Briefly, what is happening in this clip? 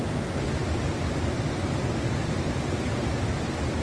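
Steady rush of a fast-flowing trout river, an even wash of water noise that holds unchanged throughout.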